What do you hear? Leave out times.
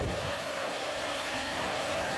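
Electric rotary car polisher with a foam pad running steadily on car paint, a constant motor whine over a hiss. It is machine-polishing the paint to take out light scratches.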